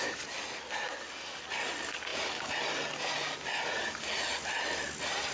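Mountain bike rolling along a leafy dirt trail, with the rider's heavy breathing in rhythmic puffs, about one and a half a second, close to the microphone, and a few sharp rattling clicks from the bike.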